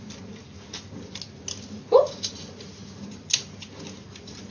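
Scattered small, sharp clicks and taps from whole spices being fitted into a tea strainer. About two seconds in there is a brief rising squeak, the loudest moment.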